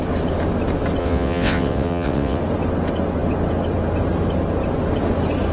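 Steady low hum inside a car's cabin, the engine idling, with one faint click a little under two seconds in.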